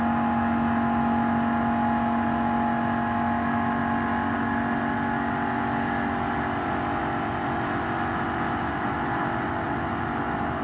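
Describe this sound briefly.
NASCAR stock car's V8 engine at full speed around the oval, a steady drone heard from inside the cockpit, with road and wind noise.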